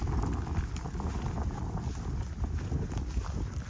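Footsteps walking on dry, grassy turf, with irregular light clicks over a low rumble that slowly fades.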